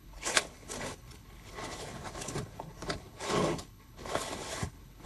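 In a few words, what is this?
ribbon rustling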